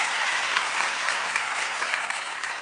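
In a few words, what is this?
applause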